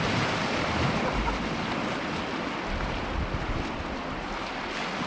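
Steady rush of moving, splashing water, with wind buffeting the microphone in low gusts about a second in and again around two and a half seconds in.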